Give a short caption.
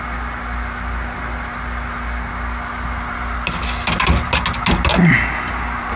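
A pH pen being handled in a plastic cup of nutrient solution.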